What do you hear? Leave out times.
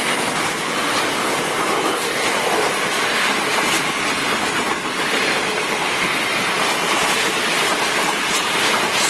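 Train running along the track: a steady rumble of wheels on rail with the clickety-clack of rail joints.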